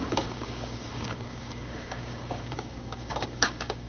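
Fabric being handled and positioned at a sewing machine: faint rustles and a few soft ticks over a low steady hum, with the tail of a louder rustle at the very start.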